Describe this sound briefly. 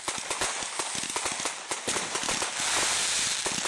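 Consumer 1.4G fireworks firing: a few scattered pops.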